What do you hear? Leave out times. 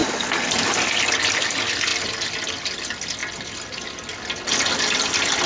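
Water forced out of a motorhome's kitchen mixer tap by compressed air, gushing through a cloth held over the spout into a stainless steel sink as the hot-water pipe is drained down.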